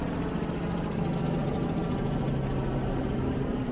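Helicopter engine and rotor drone, a steady hum whose pitch sinks slowly as it passes.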